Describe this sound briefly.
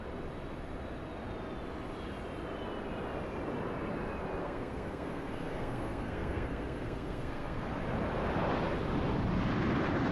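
Airbus A330-300 jet engines during landing rollout.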